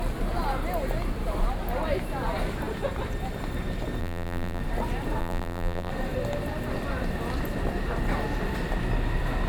中正區黎明里, Taipei City - soundwalk
Starting from MRT station platform, Went outside the station
Binaural recordings, Sony PCM D100 + Soundman OKM II